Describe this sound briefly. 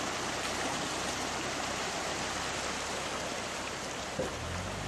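Creek water rushing over rocks as a four-wheel-drive wagon crawls through the crossing.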